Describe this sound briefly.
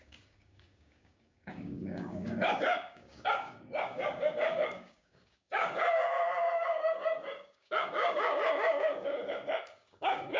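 Mother dog snarling and growling, bared-teeth warning while guarding her nursing puppies.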